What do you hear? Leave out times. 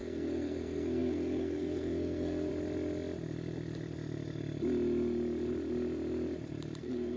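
Viper 150cc dirt bike's single-cylinder engine running under way.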